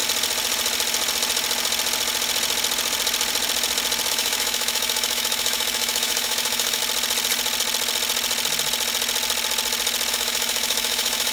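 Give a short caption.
Commercial embroidery machine stitching an applique patch onto a knit beanie: a fast, even needle clatter over a steady motor hum, running without a break.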